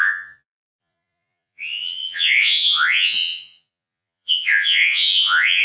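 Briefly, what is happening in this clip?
White-rumped shama (murai batu) singing loud and high.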